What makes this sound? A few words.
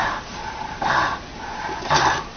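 dog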